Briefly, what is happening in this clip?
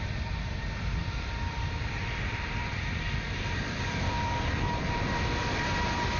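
Boeing 777-200's twin jet engines spooling up to takeoff thrust.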